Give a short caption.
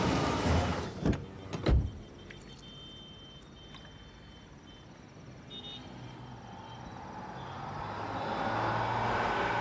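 Car (a Maruti Suzuki Swift Dzire) pulling up and stopping.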